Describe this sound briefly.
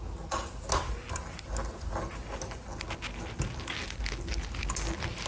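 Small screw being driven by hand with a screwdriver into a scale model's plastic parts: a run of faint, irregular clicks and ticks.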